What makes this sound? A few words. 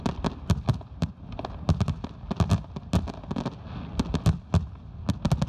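fireworks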